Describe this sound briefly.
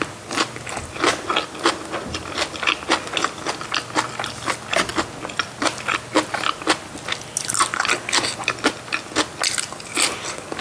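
A person chewing and crunching food at close range.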